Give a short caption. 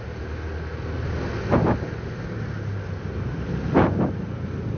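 Motorcycle engine running steadily under way.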